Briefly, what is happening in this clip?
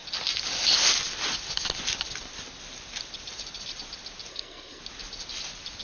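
An elephant moving close beside the tent: soft rustling and light pattering.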